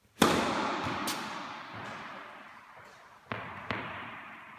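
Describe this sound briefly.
Tennis serve.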